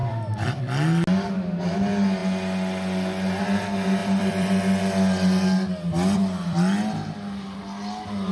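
Renault Twingo's small petrol engine revved up and held at high, steady revs as the car spins in circles on wet tarmac. The revs drop briefly and pick up again about six seconds in, and once more near the end.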